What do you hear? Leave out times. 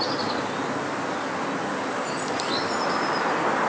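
Outdoor garden ambience.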